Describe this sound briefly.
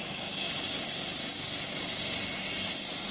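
AgustaWestland AW139 helicopter running on the ground with its rotors turning. Its twin Pratt & Whitney PT6C-67C turboshaft engines give a steady high turbine whine over the rotor and exhaust noise.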